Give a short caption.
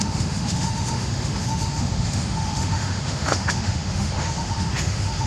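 Forest ambience: a steady low rumble and a faint high hiss.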